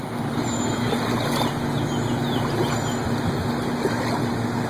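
Boat motor running steadily at low speed with a low even hum, and water lapping and trickling along the hull.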